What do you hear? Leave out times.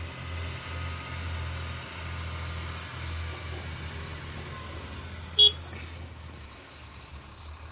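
Caterpillar 950H wheel loader's six-cylinder diesel engine running under load, its pitch rising and falling as it works.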